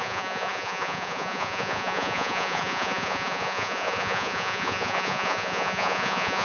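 Small waves washing over and around seaweed-covered shore rocks: a steady rush of moving water.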